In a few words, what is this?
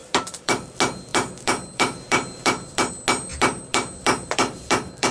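forging hammer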